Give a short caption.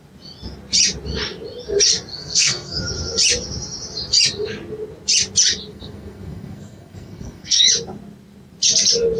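Male olive-backed sunbird (sogon) giving sharp, high 'cuit cuit' chirps and short twittering phrases in bursts with brief pauses, the excited calling used as a lure to set other sogon calling.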